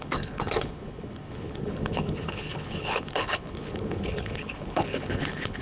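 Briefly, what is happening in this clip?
Wood fire crackling under a hanging iron pot, with a few metallic clinks and rattles of the pot and its iron lid.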